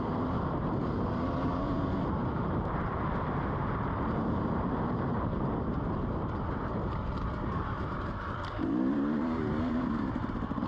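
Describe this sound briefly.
2017 KTM EXC 300 two-stroke enduro engine under riding, its pitch rising and falling as the throttle is worked through the ride.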